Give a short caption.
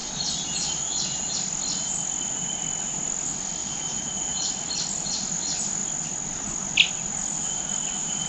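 Insects chirring in a steady high-pitched drone.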